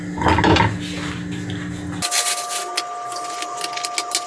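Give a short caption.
Hands shaping and pressing masa dough for sopes on a counter, giving quick, light, irregular clicks and taps over a faint steady hum.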